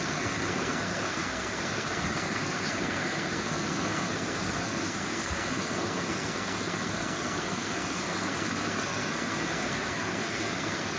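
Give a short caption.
Steady hiss of background noise at an unchanging level, with no distinct sounds in it.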